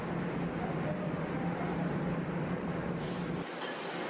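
A machine's motor running with a steady hum and low drone, which cuts off suddenly near the end. A higher hiss starts just before it stops.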